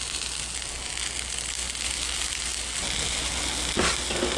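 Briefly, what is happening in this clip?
Bread frying in butter in a small square nonstick pan, sizzling and crackling steadily.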